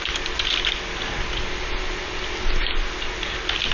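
Typing on a computer keyboard: irregular key clicks in short runs with pauses between, as a word is typed out.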